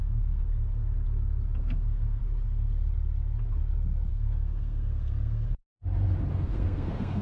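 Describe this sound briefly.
Steady low engine rumble of a vehicle under way.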